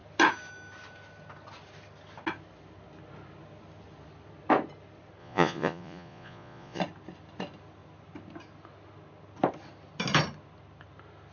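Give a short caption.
Kitchen handling sounds: dishes and utensils clinking and knocking on a plastic cutting board, with a handful of sharp knocks.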